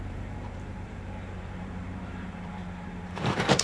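Kitten scratching and digging in pulp cat litter inside a covered plastic litter box: a quick cluster of scratches about three and a half seconds in, over a steady low hum.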